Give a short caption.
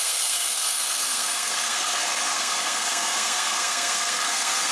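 LMS Black 5 steam locomotive 45212 hissing steadily as steam escapes from it.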